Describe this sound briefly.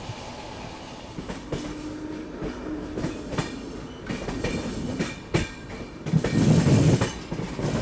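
Rajdhani Express train running at speed.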